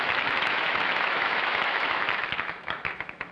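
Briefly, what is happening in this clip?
Studio audience applauding.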